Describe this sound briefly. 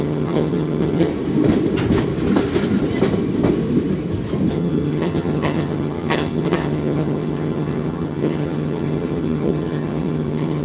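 A passenger train coach running along the track, heard from its open door: a steady rumble of the wheels on the rails, with irregular clicks and clacks as the wheels pass over rail joints.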